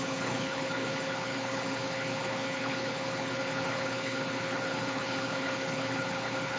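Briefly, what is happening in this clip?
1995 Cincinnati Milacron Avenger 250MT CNC lathe running with its spindle and 3-jaw hydraulic chuck turning at about 500 RPM: a steady, nice and quiet machine hum with several held tones.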